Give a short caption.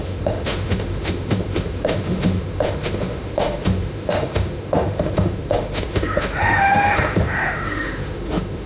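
Kitchen knife mincing shallots on a wooden cutting board: quick, irregular runs of sharp chops against the wood, with short pauses between the runs.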